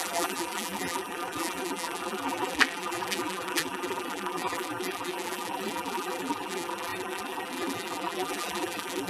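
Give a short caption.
Steady hiss with a faint hum, broken by a few brief clicks and knocks.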